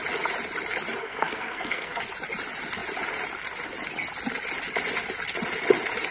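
Pond water splashing and churning as a crowd of fish thrash inside a drag net being hauled in, a steady wash of splashing with one sharper splash about five and a half seconds in.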